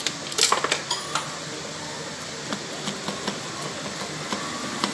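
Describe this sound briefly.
Clicks and rattles from a claw machine being played, scattered over a steady background hum.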